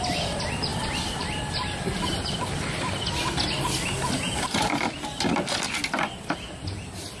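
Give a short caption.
Birds chirping in quick, repeated short calls.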